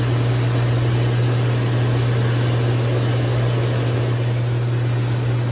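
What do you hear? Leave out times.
Hydromassage bed running.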